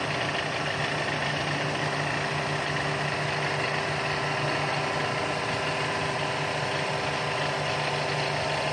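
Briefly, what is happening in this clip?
CNC milling machine cutting an aluminium block with an end mill under flood coolant: steady machine noise of spindle and cut, with a constant hum and no pauses.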